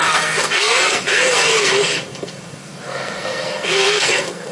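WowWee Robosapien V2 toy robot's gear motors running in two short bursts as it moves its arms during its start-up self-diagnostic, the motor pitch rising and falling with each move.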